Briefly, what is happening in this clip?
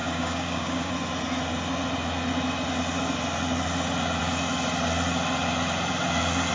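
Kubota L4508 tractor's diesel engine running steadily as it pulls a rotavator puddling a flooded paddy field, a constant low hum that grows gradually louder as the tractor comes closer.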